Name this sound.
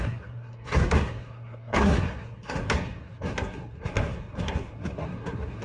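lowrider hydraulics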